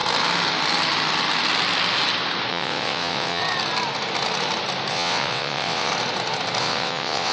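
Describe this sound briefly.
Monster truck's supercharged V8 engine running loud and steady as the truck drives across the arena floor.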